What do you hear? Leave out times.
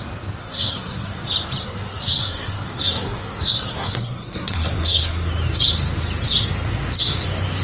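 A flock of house sparrows chirping.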